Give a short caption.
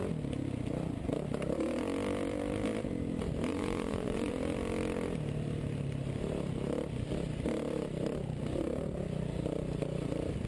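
Four-stroke dirt bike engine running hard under load, its pitch wavering up and down with the throttle, with wind noise on the helmet-mounted microphone and rattling from the bike over rough ground.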